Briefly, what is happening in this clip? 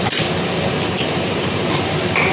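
Small hard kit parts clicking and tapping as they are handled and fitted by hand during chassis assembly.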